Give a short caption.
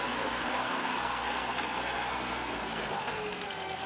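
Case 1845B skid steer's engine running as the machine drives and turns.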